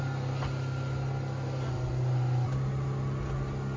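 Motorboat engine running steadily at cruising speed, a loud low drone over the rush of water from the wake. The drone steps slightly lower in pitch about two and a half seconds in.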